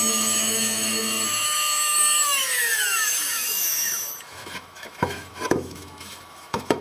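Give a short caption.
CNC router spindle running with a steady whine and hum.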